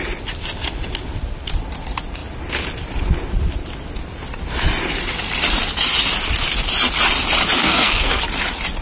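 Kenger thistle stems and spiny leaves being picked and peeled by hand: soft rustling and tearing. It gets fuller from about halfway through, with a couple of louder tears.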